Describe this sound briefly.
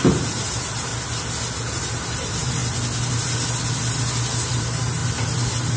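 Steady low hum and hiss.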